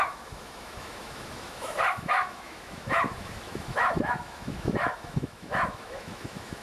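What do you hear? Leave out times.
A small dog barking about fifteen times in short, sharp yaps, irregularly spaced and often in quick pairs, with wind rumbling on the microphone underneath.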